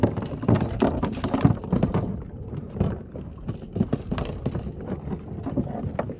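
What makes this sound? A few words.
kayak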